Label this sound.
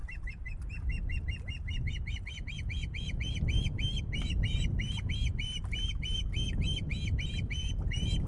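osprey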